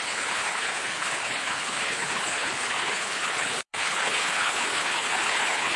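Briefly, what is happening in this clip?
Steady heavy rain falling on leaves, grass and ground.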